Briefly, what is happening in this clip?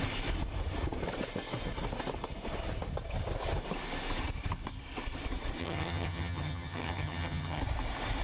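Steel flanged train wheel rolling along the rail at speed: a loud, steady rolling noise.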